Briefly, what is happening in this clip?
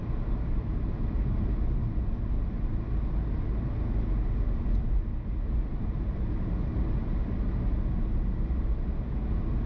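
A car driving at a steady pace: continuous low road and engine rumble with no changes.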